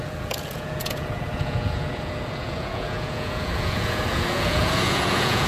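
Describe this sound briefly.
Fire truck's diesel engine running and its tyres hissing on wet pavement as it pulls out and drives away, the engine rising in pitch as it accelerates.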